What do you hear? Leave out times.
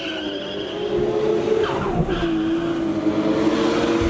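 A car drifting: its engine revving up and down while the tyres squeal and skid on the tarmac.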